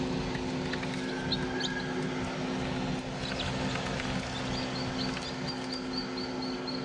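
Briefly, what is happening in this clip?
Young chicks peeping.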